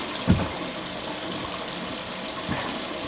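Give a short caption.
Steady rush of running water.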